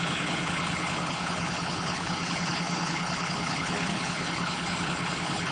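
Vehicle engine running with a steady low drone.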